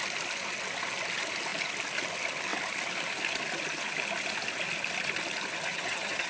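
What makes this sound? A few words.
running water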